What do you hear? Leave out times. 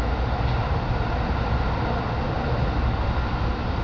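Electric commuter train running at speed, heard from inside the passenger car: a steady low rumble of wheels on the rails.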